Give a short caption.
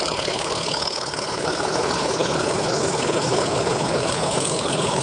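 Class 37 diesel locomotives with English Electric V12 engines growling under power as a test train passes.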